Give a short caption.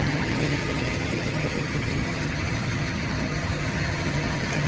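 Tractor engine running steadily while driving a Yapel DG-140 reaper-binder through its power take-off as it cuts wheat: a continuous mechanical noise.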